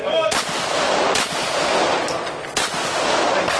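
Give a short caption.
Pistol fired at targets in single shots.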